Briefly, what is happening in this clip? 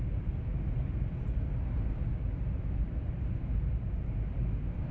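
Cabin noise inside a Taiwan High Speed Rail 700T train running at speed: a steady low rumble of wheels on track and air rushing past.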